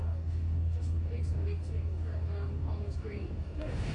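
A bus engine's steady low drone, heard from inside the passenger cabin while the bus waits at a junction, with voices talking over it.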